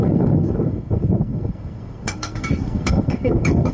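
Wind buffeting the microphone with a low rumble, and a run of short sharp clicks in the second half.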